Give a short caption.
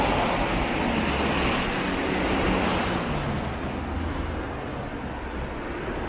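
Street traffic: a road vehicle passes close by.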